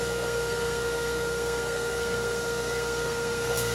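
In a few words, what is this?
vacuum cleaner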